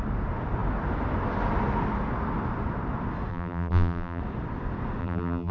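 Steady low outdoor rumble, with a single sharp knock about three and a half seconds in.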